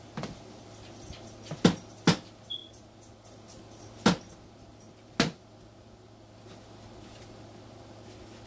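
Cardboard egg crates being knocked against a container to shake Dubia roaches off them: about six sharp knocks at uneven intervals, over a low steady hum.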